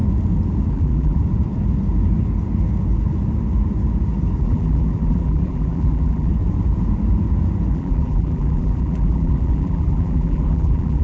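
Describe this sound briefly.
Steady cabin noise inside a Boeing 737-800 descending on approach: a deep, even rumble of its CFM56-7B turbofan engines and rushing air, with a faint steady whine above it.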